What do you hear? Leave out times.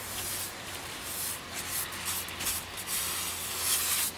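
Mittened hands scraping and brushing light snow off a porch swing seat and a glass tabletop, in short swishes.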